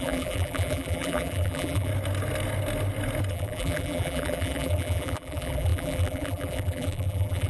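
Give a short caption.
Steady, loud low rumble of wind and road vibration picked up by a seat-post-mounted GoPro Hero 2 on a moving bicycle.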